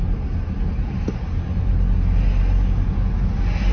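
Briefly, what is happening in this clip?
Steady low rumble of a car driving, heard from inside the car.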